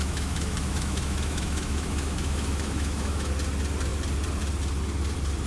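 LS3 V8 with an LSA supercharger idling steadily, with a light repeated tapping from the accessory belt, which the owners take for the belt walking off the bottom pulley and skipping.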